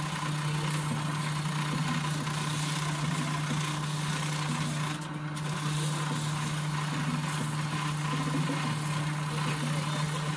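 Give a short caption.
Steady rasping of abrasive work on a part.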